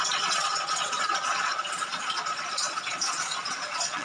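Water splashing and trickling steadily in a small homemade cement cascade fountain, streams spilling from bowl to bowl into the basin below.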